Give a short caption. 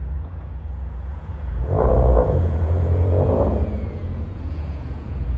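Subaru WRX STI's turbocharged 2.5-litre flat-four with an Xforce aftermarket exhaust, driving off and pulling away at moderate throttle.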